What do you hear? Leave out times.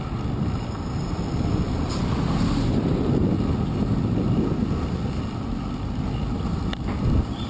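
Steady traffic and road noise from a bicycle riding through city traffic, picked up by a handlebar-mounted action camera.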